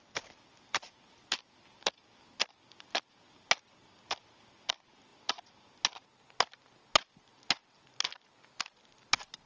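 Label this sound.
hoe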